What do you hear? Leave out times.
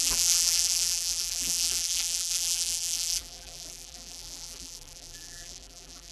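Cubed raw potatoes tipped into hot oil in a karahi, frying with a loud sizzle.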